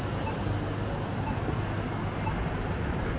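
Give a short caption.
Street traffic noise: a steady rumble of motor vehicles on a city street.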